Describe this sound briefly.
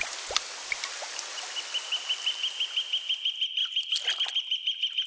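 Raindrops pattering and plinking on a lake surface.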